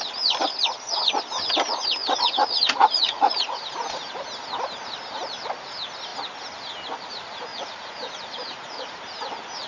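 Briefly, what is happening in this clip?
Chickens clucking and calling.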